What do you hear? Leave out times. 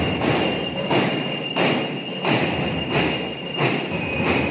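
School drum and lyre corps playing a march.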